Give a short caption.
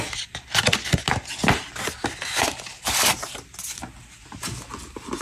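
Paper cash envelopes and banknotes being handled as the bills are pulled out and counted: rustling and crinkling in short spurts with sharp crackles, broken by brief pauses.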